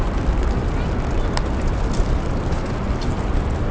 Ave, New York, NY, USA - cold winter